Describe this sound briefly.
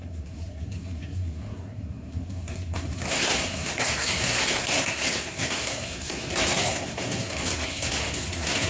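Steel swords striking steel plate armour.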